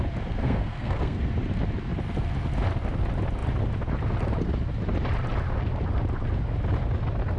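Heavy wind buffeting on the microphone: a steady low rumble with hiss over it.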